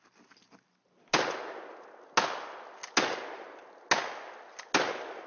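Six 12-gauge shotgun blasts in quick succession, about one a second, each trailing off in a fading echo.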